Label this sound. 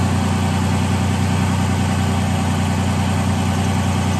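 truck engine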